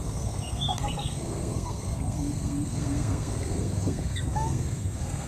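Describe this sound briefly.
Baby monkeys giving short, faint squeaks here and there, over a steady low background rumble, with a high thin chirp repeating in the background.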